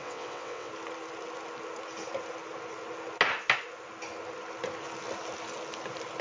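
Wooden spoon stirring diced vegetables in a stainless-steel pot, with light scattered scrapes and two sharp knocks close together about three seconds in, over a steady hum.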